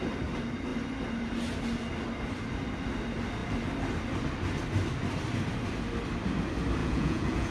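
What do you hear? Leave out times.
Freight train of louvre vans and container wagons rolling past.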